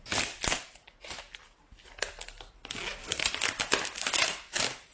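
Plastic wrapping on a smartphone box being crinkled and torn off in a series of short rustles and crackles, busiest from about three seconds in.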